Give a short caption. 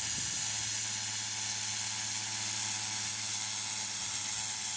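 Pressure washer running steadily: a constant motor-and-pump hum under the hiss of the high-pressure water jet striking a stone wall.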